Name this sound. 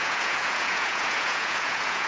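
audience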